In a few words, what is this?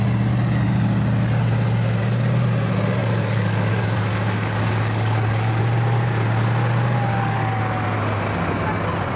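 vehicle engine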